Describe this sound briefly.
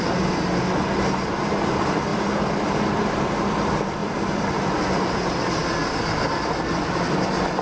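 Chevy monster truck's engine running, heard close to the tailpipe.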